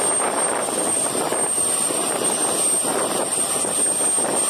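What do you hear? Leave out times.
Jet engines of an Airbus A320neo-family airliner running steadily as it moves along the runway, a constant drone from a distance.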